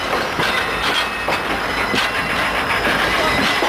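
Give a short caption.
Railroad passenger coaches rolling slowly past, their steel wheels squealing in high, shifting tones against the rails, with occasional clacks from the wheels.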